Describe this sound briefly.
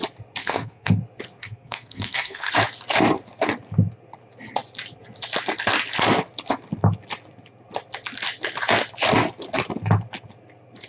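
Plastic and foil wrappers of trading card packs being torn open and crinkled.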